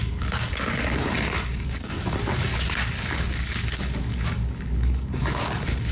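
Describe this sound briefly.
Plastic bubble wrap and packing tape crinkling and rustling as a parcel is handled and unwrapped, with irregular sharp crackles.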